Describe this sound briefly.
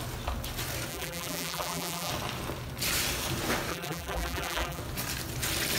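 Waterlogged, soapy sponges squeezed and kneaded by hand in a sink of water: irregular wet squishing and sloshing.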